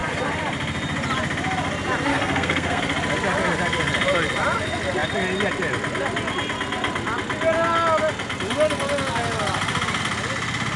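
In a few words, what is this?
traffic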